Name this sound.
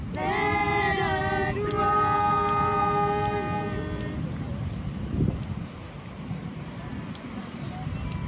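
singing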